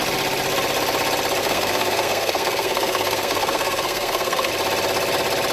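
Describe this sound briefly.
Baby Lock Enterprise ten-needle embroidery machine stitching a design.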